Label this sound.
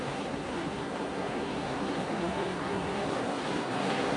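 ocean surf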